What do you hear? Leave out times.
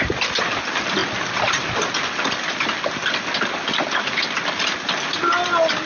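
Heavy hail pelting down: a dense, steady clatter of countless hailstones striking the ground and splashing into a pool, over an even hiss of the driving storm.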